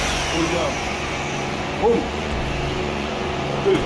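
Steady low mechanical hum, with a couple of short murmured vocal sounds over it.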